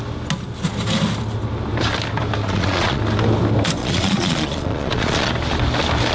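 Hickory smoking chunks set down one at a time on lump charcoal in a kamado's firebox, giving a few sharp knocks and light clatter, over a steady low rumble of wind on the microphone.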